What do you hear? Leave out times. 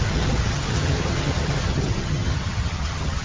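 Steady heavy rain with rolling thunder.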